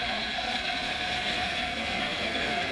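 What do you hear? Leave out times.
LNER A4 Pacific steam locomotive 60009 Union of South Africa, a three-cylinder 4-6-2, and its coaches running through the station. The running noise is steady and even, with a held ringing note mixed in.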